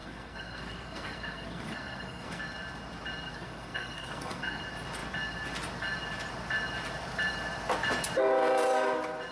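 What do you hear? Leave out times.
Freight train rolling past with a string of new GE ES30ACi locomotives in tow: steady wheel and rail noise with many clicks.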